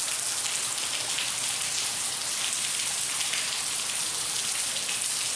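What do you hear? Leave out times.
Rainwater leaking through a subway station ceiling, dozens of thin streams and drips splashing onto the wet concrete platform in a steady, dense patter. The station is leaking during a heavy downpour.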